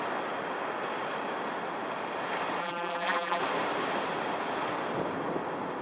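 Heavy storm surf driven by a strong cold front, roaring as waves break and wash up the sand right at the microphone. A steady, unbroken roar with wind on the microphone.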